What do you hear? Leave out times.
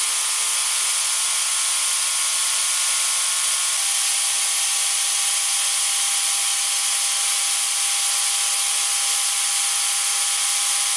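Sandblasting gun blasting rust off charcoal-iron parts inside a sandblasting cabinet: a loud, steady hiss of compressed air and abrasive, with a steady hum underneath.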